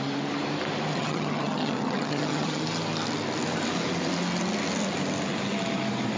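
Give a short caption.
Pre-war racing car engines running hard on a street circuit, the pitch repeatedly climbing as they accelerate and dropping back at gear changes.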